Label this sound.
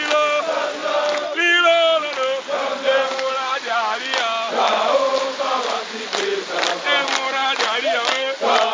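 group singing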